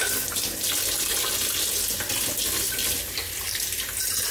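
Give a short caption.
Water running from a tap into a stainless steel sink while plastic baby bottles are rinsed and scrubbed with a bottle brush, with small clatters of plastic.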